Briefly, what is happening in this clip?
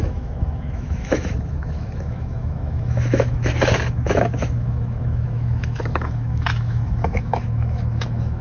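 Rustling of plastic wrapping and a cardboard shoe box being handled.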